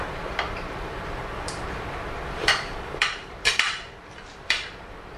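Metal cutlery clinking against ceramic dinner plates while people eat, in a string of separate sharp clinks, the loudest cluster about halfway through.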